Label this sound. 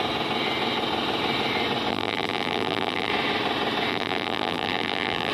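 RC truck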